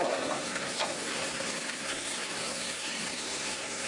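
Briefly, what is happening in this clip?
Tabletop wet grinder running: its stone roller turns in the spinning steel drum, grinding chutney with a steady, even grinding noise.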